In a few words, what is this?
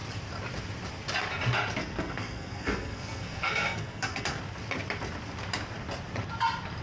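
pots and pans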